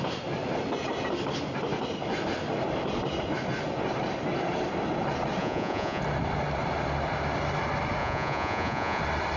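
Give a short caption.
Container freight wagons clattering over the rail joints in a quick, even rhythm.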